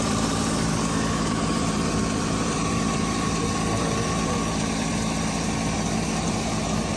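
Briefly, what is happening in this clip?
Pickup truck engine idling steadily, heard at the open hood.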